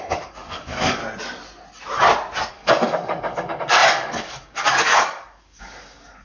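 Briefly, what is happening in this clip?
A small trowel scraping and spreading tile adhesive for porcelain tile, in a series of rasping strokes.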